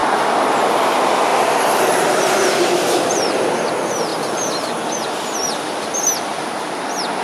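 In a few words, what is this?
traffic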